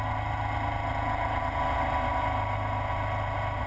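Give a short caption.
Ural sidecar motorcycle's flat-twin engine running steadily at cruising speed, with wind and road noise. It is heard from a camera mounted on the sidecar's nose.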